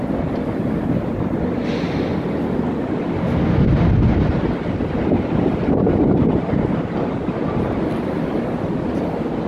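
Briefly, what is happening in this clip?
Steady wind noise on the microphone over a general outdoor city background.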